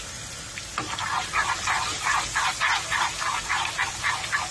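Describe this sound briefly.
A spoon stirring garlic and coriander as they fry in oil in a frying pan.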